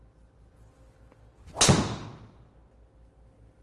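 Driver head striking a teed golf ball: one loud, sharp crack about two seconds in that dies away over half a second. It is a solid, well-struck hit.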